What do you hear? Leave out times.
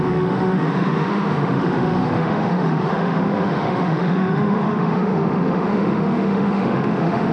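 Engines of old pre-1975 banger racing cars running on a shale track, with a steady low drone in the first part.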